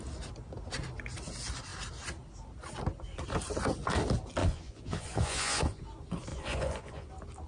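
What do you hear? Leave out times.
Paper pages of a thick book being flipped and riffled, with rustling runs. Before them come a few sharp knocks and taps of books and hands on the desk.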